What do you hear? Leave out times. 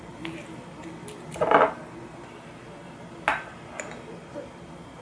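Tableware sounds: a metal knife and fork clinking and tapping against a plate and a small glass bowl, in scattered clicks and knocks.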